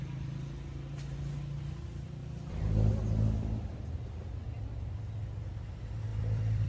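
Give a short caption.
A motor engine running.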